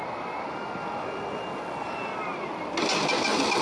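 Single electric outrunner motor and propeller of an F3A aerobatic model plane whining faintly at low throttle on landing approach, the pitch sagging slightly. About three seconds in, a sudden louder clatter and rattle as the landing gear touches down and rolls on the asphalt runway.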